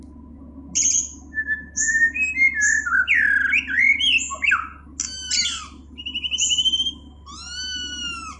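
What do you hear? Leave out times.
Recorded birdsong played as an animal sound clip: a busy mix of chirps, whistles and repeated arching calls.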